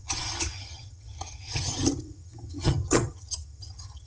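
A sealed lead-acid UPS battery pack is slid out of its plastic housing, scraping and rubbing against the case, with a few clicks and knocks and a dull thump about three seconds in.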